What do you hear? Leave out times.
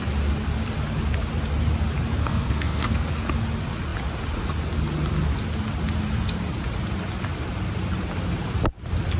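Machete blade chopping into wet ground while digging for worms.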